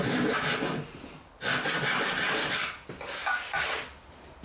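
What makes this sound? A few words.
mallet and chisel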